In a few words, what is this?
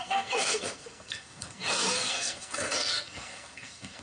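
eating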